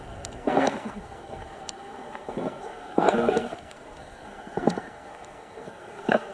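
Short, scattered snatches of voice, each under a second long, with faint clicks in between.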